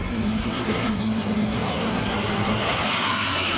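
A school bus driving by: steady engine and road noise with a low hum that fades, and a stronger hiss from about three seconds in.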